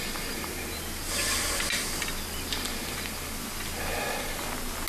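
Olive oil hissing softly as it heats in a cast-iron Dutch oven on a wood-fired rocket stove, with a couple of sharp clicks, about two seconds in and near the end.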